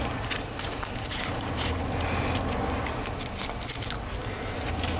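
Green leaves crackling and rustling in irregular sharp clicks as hands fold and tie them around a rice dumpling. A low steady hum runs underneath.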